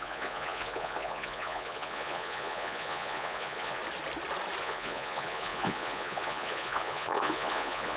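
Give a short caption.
Shallow rocky stream running steadily.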